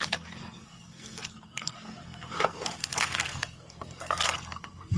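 Dry grass and leafy weeds rustling and snapping in a few scattered crackles, with light sloshing of shallow water, as hands pull vegetation off a mesh frog trap lying in a flooded paddy.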